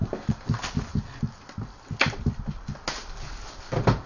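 A trading card hobby box and its packs being handled: a quick run of soft low thumps, about five a second, then two sharp clicks about a second apart with more knocks between.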